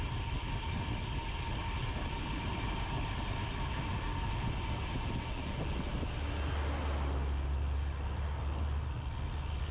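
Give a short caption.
Wind rushing over the microphone and road-bike tyres humming on the road while riding, with a faint steady whine.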